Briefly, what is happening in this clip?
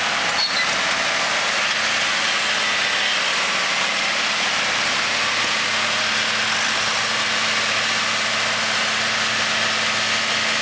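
Case tractor engine running with a trailed Taarup forage harvester working the grass swath.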